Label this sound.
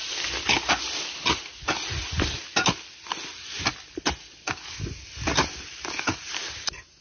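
hoe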